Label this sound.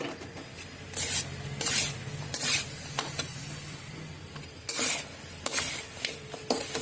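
spatula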